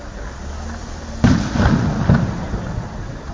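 Three explosive bangs in quick succession, the first about a second in and the loudest, each leaving a low rumbling tail.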